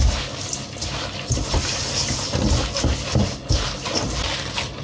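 Raw minced beef mixed with grated cheese, breadcrumbs and egg being kneaded by a gloved hand in a stainless steel bowl: short, irregular squishes, one louder than the rest a little past halfway.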